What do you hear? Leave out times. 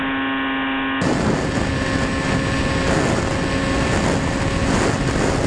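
Brushless 1000 kV electric motor and propeller of a Quanum Observer RC plane running steadily in flight: a constant hum with air rushing over the airframe.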